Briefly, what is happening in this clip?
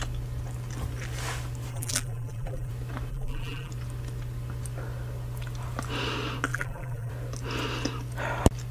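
Bubble gum being chewed and smacked right at the microphone, with frequent sharp wet clicks and pops as bubbles are blown. A steady low hum runs underneath.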